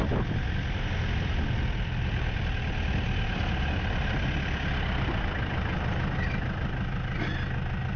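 Isuzu V-Cross pickup's engine running steadily, a dense low rumble.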